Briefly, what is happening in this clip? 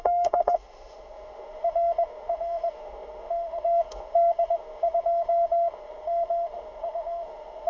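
Morse code (CW) tones from a Penntek TR45L transceiver at one steady pitch over band hiss: a distant station's keying comes through faintly for most of the time.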